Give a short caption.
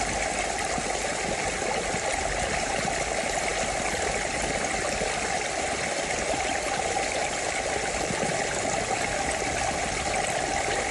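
Small muddy woodland stream flowing steadily down a gully, the water splashing over stones and tangled debris in a continuous, even rush.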